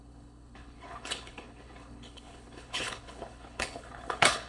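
Hands opening a cardboard model box: scattered short scrapes and taps of the card flap and packaging, the loudest about four and a half seconds in.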